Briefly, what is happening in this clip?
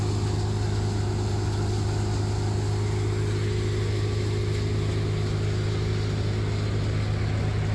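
Tractor engine running steadily, driving a tractor-mounted thresher; an even, unbroken drone with a strong low hum.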